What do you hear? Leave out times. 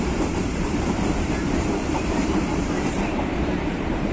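A passenger train's coach running over the rails at speed, heard from an open window of the moving coach: a steady loud rumble of wheels on track, with clickety-clack over the rail joints.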